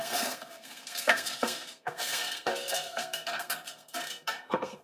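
Roasted chickpeas rattling and rolling against a metal oven drip tray in an irregular clatter, as a dry cloth is rubbed over them to soak up the excess oil.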